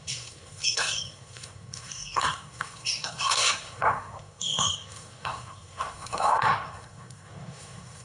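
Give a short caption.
Metal spoon stirring chunks of marinated chicken in a glass bowl: irregular scrapes and clinks against the glass, with a few sharper knocks, as the chicken is mixed with tikka masala and oil.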